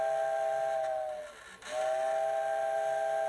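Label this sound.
train whistle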